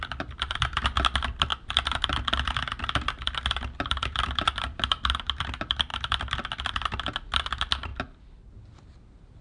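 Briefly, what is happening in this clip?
Continuous fast typing on a Keychron K14 mechanical keyboard with Gateron Brown tactile switches.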